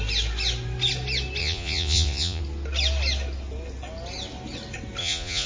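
A flock of rose-ringed parakeets screeching: many shrill, sharply falling calls in quick succession, thinning out in the last two seconds.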